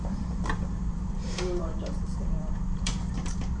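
A few light clicks and knocks of computer hardware being handled, with faint voices and a steady low hum in the room.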